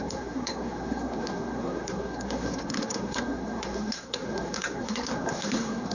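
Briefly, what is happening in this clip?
Plastic parts of a Transformers Revenge of the Fallen Voyager Class Long Haul figure clicking and clacking as it is handled and transformed: light, irregular clicks, some in quick clusters, over a faint steady hum.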